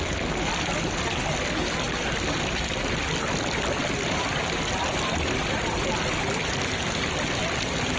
Rüttenscheid, Essen, Deutschland - essen, rüttenscheider markt, old market fountain
Am Rüttenscheider Markt. Der Klang des alten, wieder restaurierten Marktbrunnens
At the market place. The sound of the old, now renovated market fountain.
Projekt - Stadtklang//: Hörorte - topographic field recordings and social ambiences
Essen, Germany, 26 April, 13:30